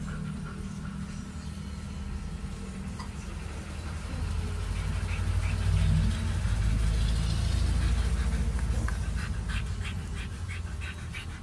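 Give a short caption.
Three-week-old Belgian Malinois puppies making small squeaks and whines as they play.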